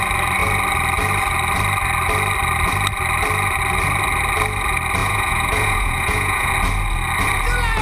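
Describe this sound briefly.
Triumph motorcycle engine idling steadily.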